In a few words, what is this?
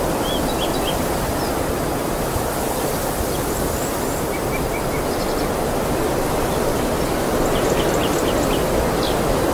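wind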